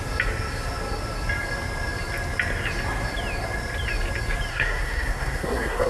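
Outdoor nature ambience: scattered short bird chirps, a few sliding downward, over a steady insect buzz and a low background rumble.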